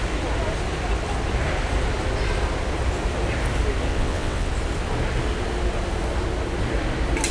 Scarborough District, UK - Motorcycle Road Racing 2016 ... Gold Cup ...
Senior practice ... 1000cc Mere Hairpin ... Oliver's Mount ... Scarborough ... open lavaliers clipped to baseball cap ...